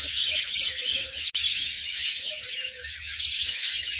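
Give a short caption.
A flock of budgerigars chattering, a dense continuous twitter of many small chirps.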